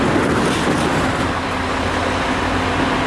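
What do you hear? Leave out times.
Mariazellerbahn narrow-gauge electric train running along the line: a steady rumble with a constant low hum and scattered short clicks.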